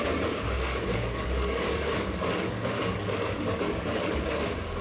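Electric hand mixer running, its beaters whipping cold heavy cream in a bowl; the sound swells and fades about twice a second as the beaters move through the cream.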